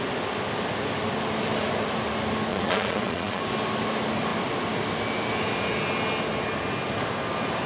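Steady, loud drone of factory machinery in a timber-processing hall, with faint steady tones running through it and a single knock about three seconds in.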